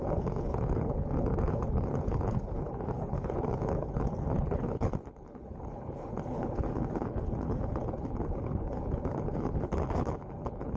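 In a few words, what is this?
wind noise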